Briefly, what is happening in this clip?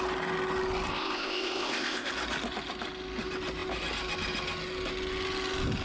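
Electric garden shredder running with a steady hum while branches are fed in and crunched.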